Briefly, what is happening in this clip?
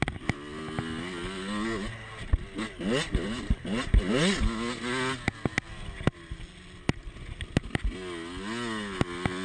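125 cc two-stroke motocross bike engine under riding load, revving up hard and dropping back over and over as it is worked through the gears and eased off for turns, with frequent short knocks.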